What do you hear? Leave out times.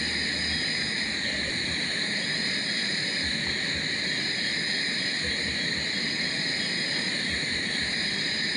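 Steady night chorus of crickets and other calling insects.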